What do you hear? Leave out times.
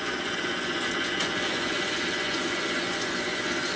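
Horizontal connecting-rod honing machine running steadily, its motor and honing-oil pump humming, while a connecting rod's big end is honed out a few tenths of a thousandth to fit the crank pin.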